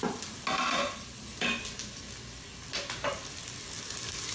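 Wooden spoon stirring and scraping across the bottom of an Instant Pot's stainless steel inner pot, in a few separate strokes, while onions and garlic sizzle in bacon grease on the sauté setting.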